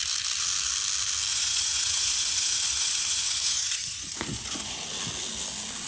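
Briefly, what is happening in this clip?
Battery-powered Billy toy train engine's small electric motor and gears running with a steady whirr, in working order.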